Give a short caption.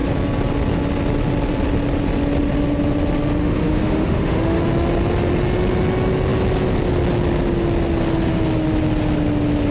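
Motorcycle engine running at a steady cruising pitch over a heavy rush of wind and road noise.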